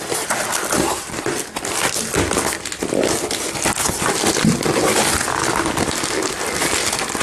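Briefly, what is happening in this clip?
Paper and cardboard packaging handled and opened by hand: a dense stream of rustling, crinkling and small crackles.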